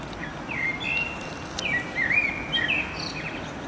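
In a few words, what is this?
bird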